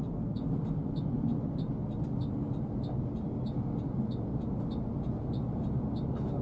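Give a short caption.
Steady engine and road noise heard inside the cabin of a three-axle coach running at speed.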